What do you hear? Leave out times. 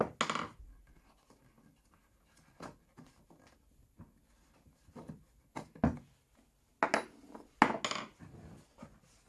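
Hand tools and hardware handled on a workbench as a bolted wooden pivot is taken apart: scattered clicks, knocks and metal clinks of a wrench, nut and washers against the bench and wooden parts.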